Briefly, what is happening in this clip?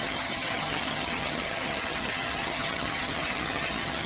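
Band sawmill running as its blade cuts lengthwise through a large teak log: a steady, unbroken mechanical hiss and whine that holds the same level throughout.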